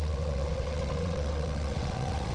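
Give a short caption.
Motorcycle engine idling just after being started.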